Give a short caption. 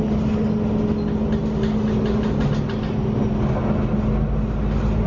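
Iveco Cursor 8 six-cylinder diesel engine and ZF automatic gearbox of a Heuliez GX 317 city bus, heard from inside the passenger cabin while the bus is under way at speed.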